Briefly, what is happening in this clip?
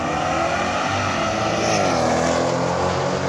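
Street car's engine at full throttle off the drag-strip start line, its pitch rising.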